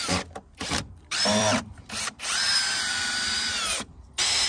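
Ryobi cordless drill driving screws through a timber decking frame into a corner post, in four short bursts. Each burst starts with a rising whine, and the longest runs about a second and a half.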